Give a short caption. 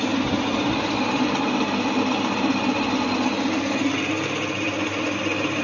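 Baba domestic flour mill (atta chakki) running steadily, its electric motor humming as it grinds wheat into flour, working again after repair.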